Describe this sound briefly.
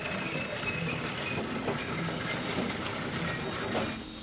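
Soundtrack effect of factory machinery starting up.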